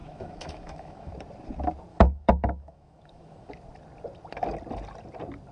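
Knocks and thumps of gear being handled aboard a bass boat, the loudest a pair of sharp knocks about two seconds in, with lighter clatter later, over a faint steady hum.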